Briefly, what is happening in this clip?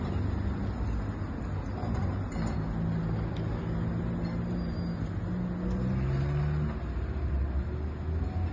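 Street traffic: car and van engines running and passing on a road, a steady low rumble with shifting engine tones.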